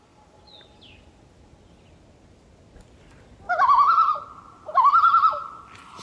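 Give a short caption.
Common loon calling across the pond: three loud, ringing phrases.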